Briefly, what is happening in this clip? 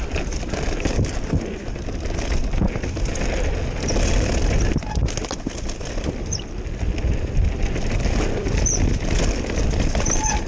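Mountain bike descending a dirt trail at speed: tyres running over dirt and the bike rattling, with irregular knocks over bumps and roots and a few short high squeaks.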